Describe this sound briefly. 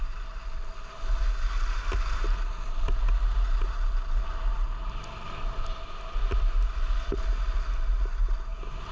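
Wind buffeting the microphone of a camera carried downhill on skis, over the hiss and scrape of skis on packed snow, with scattered small clicks.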